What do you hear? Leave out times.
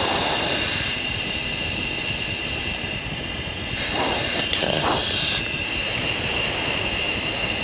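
F-16 cockpit noise on final approach to landing: the jet engine and airflow make a steady hiss with a constant high tone.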